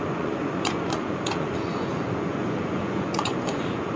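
Steady background hiss of microphone and room noise, with a few faint clicks about a second in, at one and a half seconds, and a small cluster near three and a half seconds.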